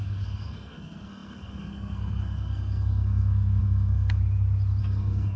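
Low, steady motor drone of a distant vehicle, building about one and a half seconds in and easing off near the end. Faint songbird chirps over it and a single sharp click about three and a half seconds in.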